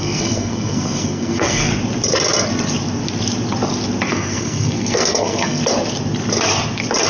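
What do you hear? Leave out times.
A spoon stirring cooked macaroni in a creamy sauce: a long run of soft wet squelches and clicks over a steady low hum.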